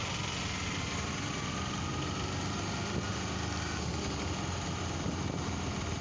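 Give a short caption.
Tuk-tuk (auto-rickshaw) engine running steadily while under way, with road and wind noise.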